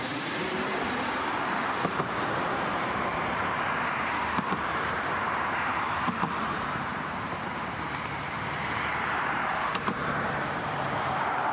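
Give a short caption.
Twin-engine jet airliner on final approach passing low overhead.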